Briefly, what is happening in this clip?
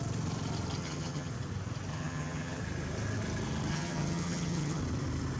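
Steady low rumble of a motor vehicle engine running, with a hiss of background noise over it.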